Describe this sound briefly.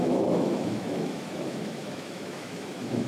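Distant thunder rumbling over steady rain.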